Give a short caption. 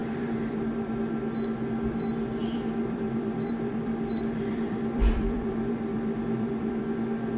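Colour office copier running a copy job, humming steadily with its fans and motors.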